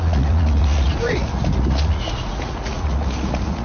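Footsteps of a strongman walking with a heavy stone clasped to his chest in a stone carry, a run of quick, irregular footfalls over a low rumble on the microphone.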